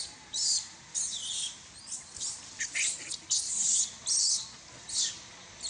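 Baby macaque screaming: about ten short, shrill, high-pitched cries in quick succession, the sign of a distressed infant.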